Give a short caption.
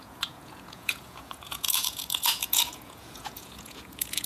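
Close-up wet chewing of seafood, a steady run of small mouth clicks, with several louder cracks and snaps later on as crab and shrimp shells are broken and pulled apart by hand.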